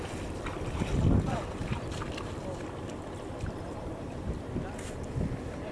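Steady wind rumbling on the microphone over open sea water, with faint voices in the background.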